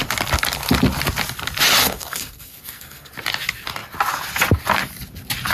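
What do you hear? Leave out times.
Paper and a thin plastic sleeve rustling and crinkling as an old folded paper map booklet is handled and its pages are leafed through.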